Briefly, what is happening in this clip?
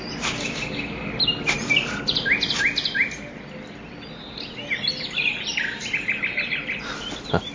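Songbirds chirping: many short, high calls repeating and overlapping.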